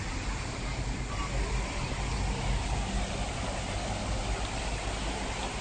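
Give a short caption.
Fountain water jets splashing steadily into their basin.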